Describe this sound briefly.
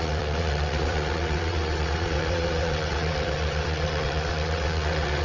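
Tracked excavator's diesel engine running steadily under load with a fast, even low throb, with a faint whine that comes and goes as the boom and bucket scrape down the soil slope.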